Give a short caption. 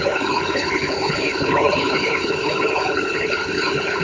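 A river ferry's engine running steadily: a continuous drone with a rattle over it.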